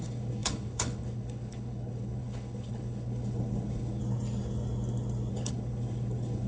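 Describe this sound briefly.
Metal tongs clinking against a glass baking dish as beef short ribs are turned over: a few sharp clicks, some in quick pairs, over a steady low hum.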